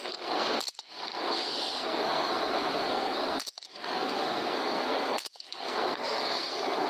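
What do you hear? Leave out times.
Four rifle shots from a .300 HAM'R rifle.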